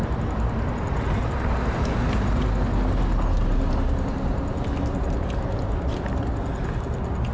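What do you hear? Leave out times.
A person breathing hard while walking a bicycle up a hill, over a steady background of outdoor noise.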